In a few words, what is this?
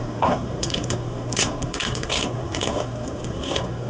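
tape wrap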